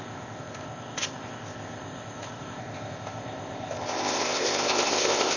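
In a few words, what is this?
sewing machine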